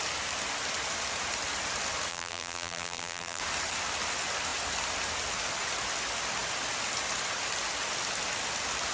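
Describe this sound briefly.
Steady rain falling on forest foliage: an even hiss, with the occasional sharper tap of a single drop.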